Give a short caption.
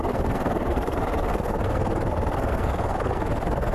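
Steady rushing noise of an Airbus EC120 helicopter in flight, heard from a camera on board.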